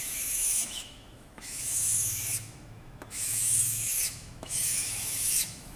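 Chalk writing on a blackboard: four scratchy strokes, each about a second long, with short pauses between them.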